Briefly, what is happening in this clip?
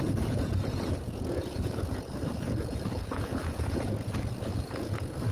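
Mountain bike being ridden over rough trail: a steady rumble of tyres and rattling bike parts.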